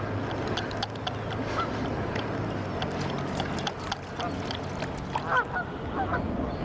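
A few short goose honks, spaced out over several seconds, over a steady low hum.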